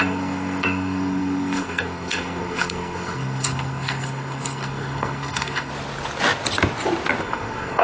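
Light, scattered metal clicks and taps of needle-nose pliers and a screwdriver working wire connectors onto the tabs of a chainsaw ignition module, with a sharper click near the end. A faint, steady low hum runs underneath.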